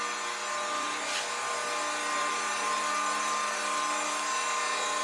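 A Niagara hydraulic shear's electric motor and hydraulic pump running steadily: a constant hum with a steady high whine.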